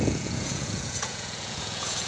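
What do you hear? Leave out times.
Small engine of a ride-on 'Vegi Rider' vegetable transplanter running steadily as it plants.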